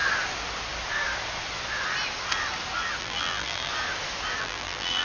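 Crows cawing over and over, about two calls a second, against a steady outdoor background.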